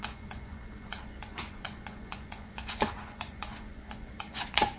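Computer mouse and keyboard clicks, short and irregular at a few a second, over a faint steady low hum.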